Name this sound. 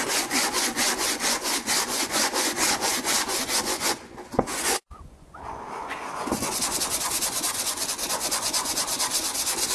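sanding block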